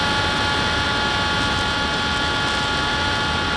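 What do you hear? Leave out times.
Model airplane's motor and propeller heard from the onboard camera, a steady high whine with wind rushing over the microphone.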